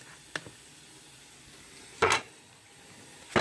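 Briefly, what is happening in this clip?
Hands squelching through raw chicken feet and sticky sauce in a plastic bowl.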